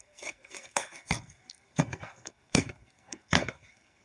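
Slime being squished and stretched in the hands, giving a series of short, sharp pops and slaps, about six, under a second apart.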